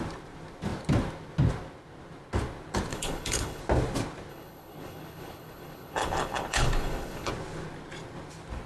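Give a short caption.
Baseball trading cards and their plastic wrapper being handled on a tabletop: scattered light clicks, slides and rustles as the pack is opened and the cards are sorted, with a few sharper taps.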